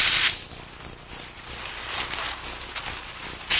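Crickets chirping steadily, about three high chirps a second. Over them, two loud bursts of hissing come from a threatened hog-nosed snake: a longer one at the start and a shorter one about three and a half seconds in.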